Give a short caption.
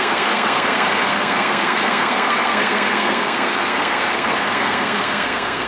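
Steady drone of a boat's engine running on the river, mixed with rushing noise.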